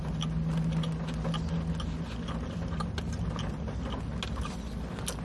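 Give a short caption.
Mukbang eating sounds: wet chewing and scattered sharp little clicks from handling fried nuggets and a plastic sauce cup, over a steady low rumble inside a car cabin.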